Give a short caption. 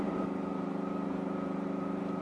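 Bottom-load water cooler's water pump running during priming with a steady hum, still a little noisier because it has not yet drawn water up from the bottle.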